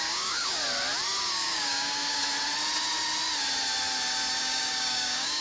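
FPV racing quadcopter's brushless motors and propellers whining: the pitch dips and rises sharply about half a second in with a throttle change, then holds fairly steady, with a small swell and drop near the end.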